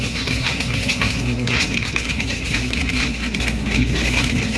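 Plastic blender bottle with a wire whisk ball and ice cubes being shaken, a fast continuous rattle.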